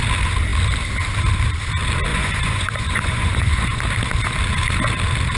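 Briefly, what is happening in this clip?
Wind buffeting the microphone in a steady low rumble, over the rushing hiss of water and spray under a kiteboard planing across choppy water. A few sharp knocks cut through.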